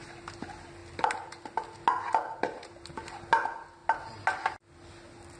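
Wooden spatula knocking and scraping against a frying pan as thick masala stuffing is scraped out into a bowl: a string of sharp knocks, each with a short ring, stopping suddenly about three-quarters of the way through.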